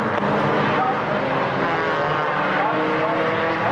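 Several four-cylinder stock car engines racing together at high revs, a loud, steady drone with engine pitches sliding up and down as the cars pass.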